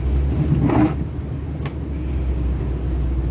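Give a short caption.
Steady low rumble of a car driving through flood water, heard inside the cabin.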